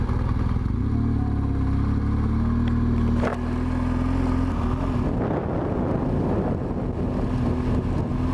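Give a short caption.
Motorcycle engine running under way. Its note falls as the bike slows.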